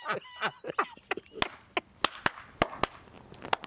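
Men's hearty laughter trailing off into breathy gasps, followed by about six sharp knocks or claps spaced over the next couple of seconds.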